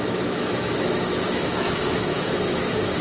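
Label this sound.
sewing machine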